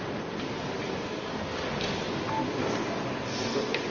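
Steady background noise of a sports hall, with a short beep about halfway through and a sharp click near the end.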